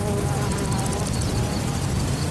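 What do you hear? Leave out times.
An insect trilling steadily at a high pitch over a low, steady rumble.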